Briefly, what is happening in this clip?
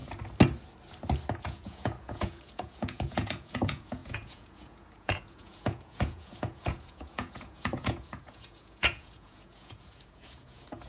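Wooden rolling pin working biscuit dough on a wooden board: a low rolling rumble broken by many irregular knocks and taps of wood on wood.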